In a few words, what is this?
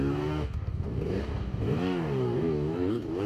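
dirt bike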